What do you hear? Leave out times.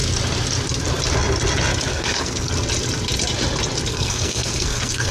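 Hot oil in a deep pot sizzling steadily as flour-dredged gar strips deep-fry, with sharp crackles popping here and there.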